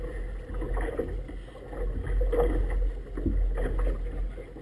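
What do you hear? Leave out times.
Small waves lapping and slapping irregularly against the side of an inflatable boat, with wind buffeting the microphone in gusts.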